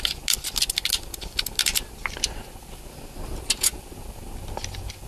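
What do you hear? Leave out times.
Scattered small, sharp clicks and taps of steel utility blades being slid into and pushed down in a spring-loaded plastic blade magazine.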